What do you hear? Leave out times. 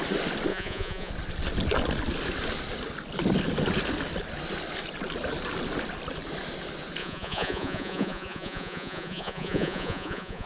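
Stand-up paddleboard paddle strokes splashing in calm river water.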